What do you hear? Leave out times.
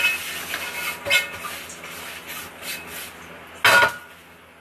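Tabletop kitchen handling: irregular clicks and clinks of chopsticks and utensils against a bowl and dishes, with a few sharper knocks of things set down on the table.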